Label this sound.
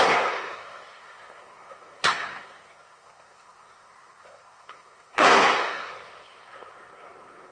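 fireworks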